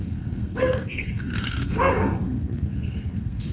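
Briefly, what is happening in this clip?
Small kholshe fish being scaled against a boti blade: quiet scraping and many small clicks of scales and fins on the blade. A few short animal calls, like a dog's barks, come through in the background.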